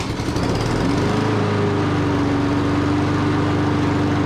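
Honda gas walk-behind mower's four-stroke single-cylinder engine starting up and settling within about a second into steady, loud running.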